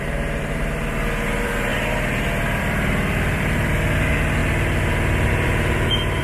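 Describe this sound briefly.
2001 Haas VF-2B CNC vertical milling machine running.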